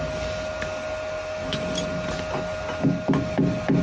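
Copper-faced mallet tapping a piston held in a lathe's four-jaw chuck to knock it central: a few faint clicks, then four quick light taps about a third of a second apart near the end, over a steady faint hum.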